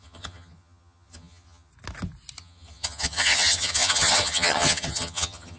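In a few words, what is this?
card pack wrapper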